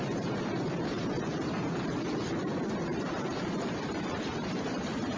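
Mil Mi-8 military transport helicopter running on the ground at close range, its turbines and turning main rotor making a steady, dense rushing noise.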